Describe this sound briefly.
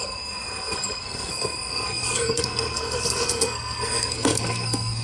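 Electric drivetrain of a 1:10 scale RC trail crawler whirring under load as it crawls over a concrete step.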